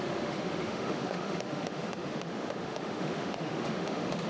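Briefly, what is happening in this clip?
Steady rush of flowing river water.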